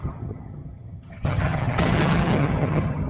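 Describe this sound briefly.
Aerial fireworks shells bursting, about six loud booms, each trailing off in a long rolling echo, with a few smaller pops among them.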